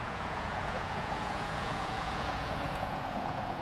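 Steady, unbroken rumble of vehicle engine noise with a hiss over it and no distinct knocks or horn.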